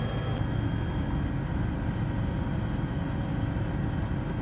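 Steady engine and rotor drone of a helicopter heard from inside the cockpit: a constant low hum with a thin high whine above it.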